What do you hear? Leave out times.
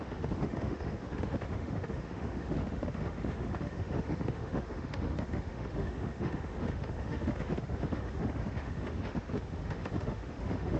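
Steam-hauled passenger train running along, heard from onboard: steady wind rush buffeting the microphone over the low rumble of the train on the track.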